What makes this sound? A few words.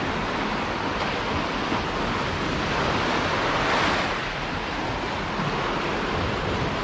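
sea waves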